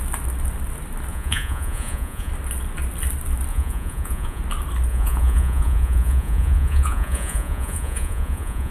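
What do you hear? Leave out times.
Close-miked, ASMR-style crackling and soft squishing of a fried cireng (tapioca dumpling stuffed with shredded chicken) being torn apart by hand and chewed. The small crackles are scattered and irregular, over a steady low rumble.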